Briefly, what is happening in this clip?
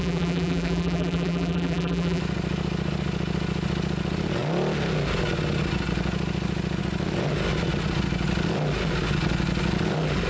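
Buell 1125R's 1125 cc V-twin running through an FMF Apex exhaust: it idles steadily.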